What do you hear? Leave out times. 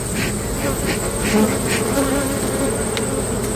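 Honeybee colony buzzing steadily around an open hive during a frame inspection.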